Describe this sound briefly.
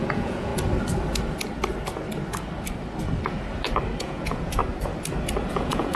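Granite pestle pounding and grinding seasoning and pimento berries in a granite mortar: irregular, closely spaced clicks and knocks of stone on stone, over a low steady rumble.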